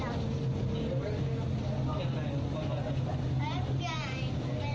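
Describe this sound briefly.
Steady low hum and rumble of a light-rail train running along its guideway, heard inside the passenger cabin, with passengers' voices talking throughout.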